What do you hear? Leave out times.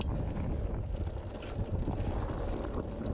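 Specialized Rockhopper hardtail mountain bike rolling downhill on a rocky dirt singletrack: tyres crunching over loose stones and gravel, with the bike rattling and clattering over the rough ground throughout. Wind buffets the camera microphone.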